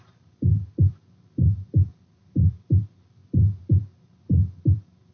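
Recording of normal heart sounds: steady lub-dub pairs, S1 as the mitral and tricuspid valves close, then S2 as the aortic and pulmonic valves close, about one pair a second. Nothing extra is heard between the beats.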